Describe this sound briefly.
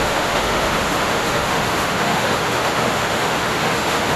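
Steady rain falling on bare earth and gravel, a dense even patter of drops.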